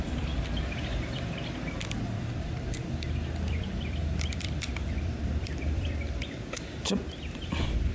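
Light clicks and taps of small reel parts being handled and fitted onto a spinning reel's spool shaft, over a steady low rumble, with one louder knock about six and a half seconds in.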